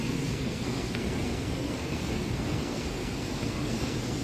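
Wind buffeting a phone microphone: a loud, steady rumble with no distinct events, heard while walking in the open.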